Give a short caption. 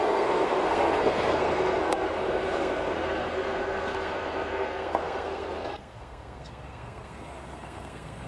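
Diesel passenger locomotives running hard under power, with a steady engine rumble and the clatter of passing carriage wheels.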